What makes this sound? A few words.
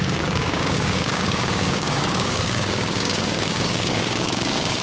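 lawn mower engine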